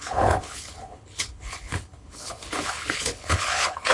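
Pages of a handmade hardcover junk journal being turned and a fold-out page opened by hand: faint paper rustling and brushing with a few small clicks.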